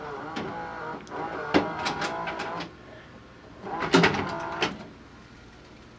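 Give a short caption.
A VCR's tape mechanism whirring and clicking in two short bursts as the tape is stopped and handled in the machine.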